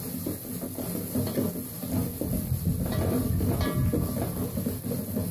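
Sliced onions sizzling in hot oil in a stainless steel pot, nearly softened, while a steel ladle stirs them and scrapes the pot a few times, mostly in the second half.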